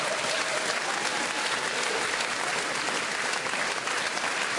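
Audience applauding: dense, steady clapping from a large crowd.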